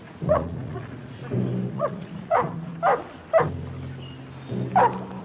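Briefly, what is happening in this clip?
A dog barking repeatedly, about nine sharp barks in quick runs, over a low steady drone.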